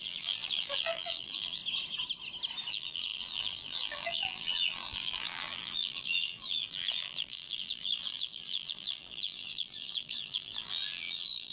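A crowd of baby chicks peeping: many short, high-pitched peeps overlapping without a break.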